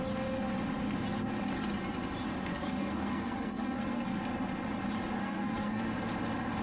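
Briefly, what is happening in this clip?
Outdoor street ambience: a steady low hum with faint, short high-pitched calls scattered through it.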